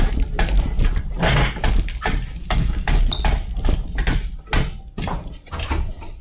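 Footsteps and scattered knocks of folding chairs and a folding table on a hard floor, irregular and sharp, over a low rumble from a handheld camera being carried.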